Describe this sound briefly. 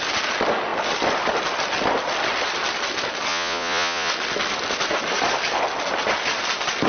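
Fireworks going off.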